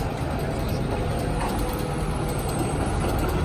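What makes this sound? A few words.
tram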